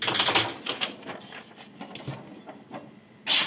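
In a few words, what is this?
knife stropping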